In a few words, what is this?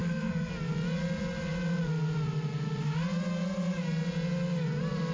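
drone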